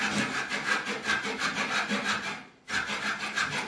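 Small hand saw cutting through the wooden airframe of a large model aircraft in quick, even back-and-forth strokes, stopping briefly a little after halfway. The wood is being trimmed so that the parts fit.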